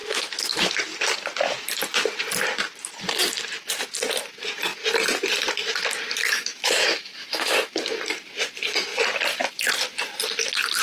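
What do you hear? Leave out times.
Close-miked chewing and biting of soft glazed doughnut pieces dipped in chocolate spread, heard as many short, irregular mouth clicks.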